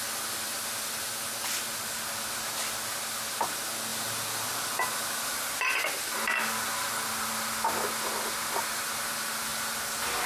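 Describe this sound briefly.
Short metal clinks and knocks as a wide aluminum plate is handled and set into a horizontal bandsaw's vise, over a faint steady hiss.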